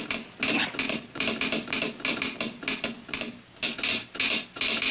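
Telegraph sounder clicking out Morse code: rapid, irregular runs of sharp clicks broken by short pauses.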